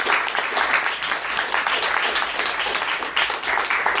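Small audience applauding, individual claps standing out in the clapping, at the end of a spoken-word poem.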